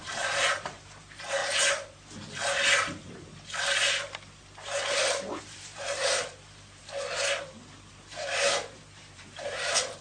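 Hand-milking a goat: streams of milk squirting into a half-full enamel mug with a swishing hiss, about one squirt a second in a steady rhythm.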